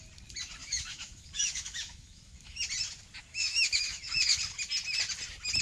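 A small bird squawking: runs of short, repeated, arched high calls, several bursts a second, coming in four or five groups.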